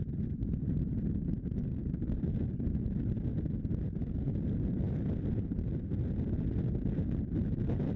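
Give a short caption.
Jet blast from an airliner taking off, heard from directly behind it: its jet engines at takeoff thrust in a loud, steady rumble, with the blast buffeting the microphone.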